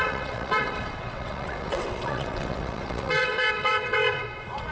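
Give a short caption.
Car horn honking over street traffic noise.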